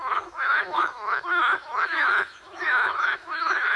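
Frogs croaking: a run of short, rasping calls, about two a second.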